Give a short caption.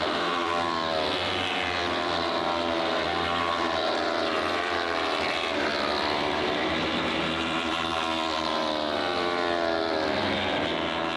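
Racing motorcycle engines heard from trackside, several pitches overlapping, rising and falling as the bikes accelerate and shift through the gears.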